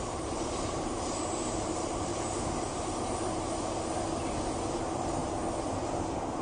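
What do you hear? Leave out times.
Running sound heard inside a Heathrow Express Class 332 electric train in its tunnel: a steady rumble of wheels on rail.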